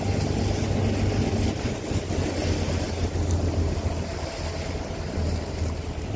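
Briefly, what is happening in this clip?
A boat's engine running with a steady low hum, under wind buffeting the microphone and water washing along the hull.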